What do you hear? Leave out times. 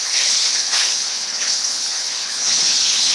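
Water spraying from a garden hose over a wet dog and onto a concrete floor.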